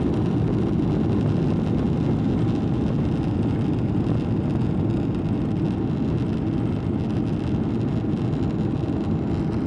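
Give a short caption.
Boeing 777-200 at takeoff thrust, heard from inside the passenger cabin.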